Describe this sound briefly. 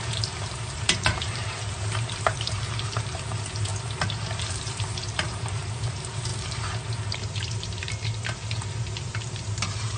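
Food sizzling and crackling in a hot pan, with a steady low hum underneath.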